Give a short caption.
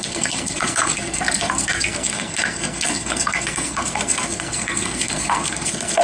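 Wire whisk beating raw eggs in a glass mixing bowl: a continuous run of quick, uneven clicks and small pings as the wires strike the glass.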